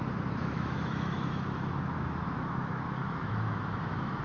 The Drive High Street Great North Road
A cold mist in still air
Pulse of traffic
clang of gate
walkers runners dogs
North East England, England, United Kingdom